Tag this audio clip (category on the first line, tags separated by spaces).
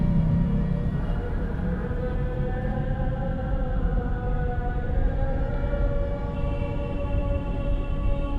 Soundscapes > Urban
Auto singer